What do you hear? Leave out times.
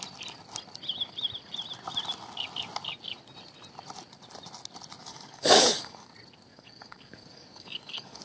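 Reedside pond ambience: a steady high-pitched insect trill with bursts of quick, repeated chirping calls and scattered small clicks.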